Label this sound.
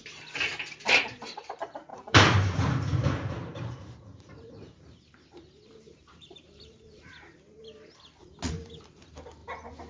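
chicken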